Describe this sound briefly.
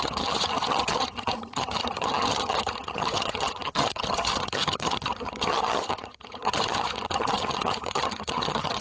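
Wheels rolling downhill over a rough, stony dirt track.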